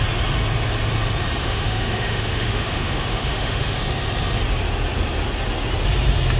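Cabin noise inside a moving passenger van: a steady low engine and road rumble with tyre and wind noise over it.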